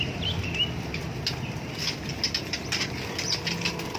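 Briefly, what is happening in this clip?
Caged white-rumped shamas (murai batu) giving short chirping calls, with frequent sharp clicks and wing flutters from birds moving in their cages, over a steady low background hum.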